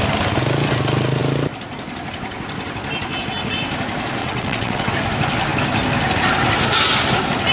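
A small engine idling with a steady low hum, which cuts off abruptly about a second in. After that comes a quieter busy background with rapid, even ticking and faint voices.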